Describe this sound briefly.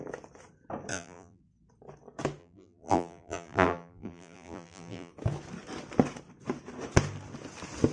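Cardboard record mailer being handled and opened: irregular rustling, crinkling and tearing of cardboard and paper packing, with scattered sharp taps and knocks.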